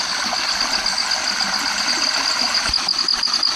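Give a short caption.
Insects trilling steadily in a high, rapidly pulsing tone over a faint background hiss.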